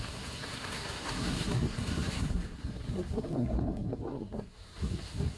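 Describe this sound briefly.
Kubota RD85 single-cylinder horizontal diesel engine of a two-wheel hand tractor running, its level rising and falling as the load changes. A few sharp knocks stand out over it.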